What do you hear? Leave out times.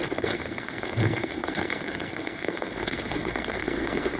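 Light rain falling, drops ticking irregularly, with three sharper taps standing out.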